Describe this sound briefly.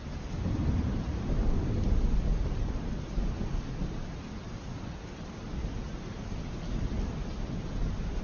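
Steady rain with rolling thunder.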